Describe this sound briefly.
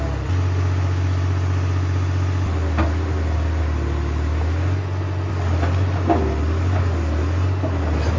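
Liebherr R942HD excavator's Deutz diesel engine running under working load.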